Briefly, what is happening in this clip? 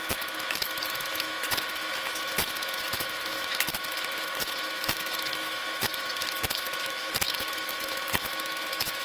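Pani puri eating: crisp puri shells cracking and crunching with wet chewing and slurping, many quick sharp crackles one after another.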